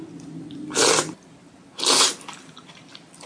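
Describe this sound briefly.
Close-up eating sounds of spicy ramen.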